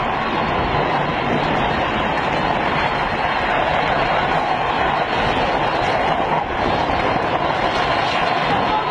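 Steady loud rushing noise of a fast downhill drift-trike ride: wind on the microphone and hard trike wheels rolling and sliding on asphalt.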